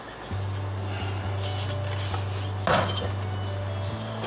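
Stainless steel Thermomix mixing bowl knocking against the kitchen counter: one sharp clank about three seconds in and a softer knock near the end, over a low steady hum.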